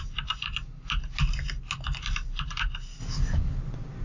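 Typing on a computer keyboard: a quick, irregular run of keystrokes for about three seconds, then it stops.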